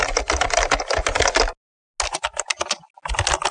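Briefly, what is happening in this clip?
Rapid keyboard typing clicks.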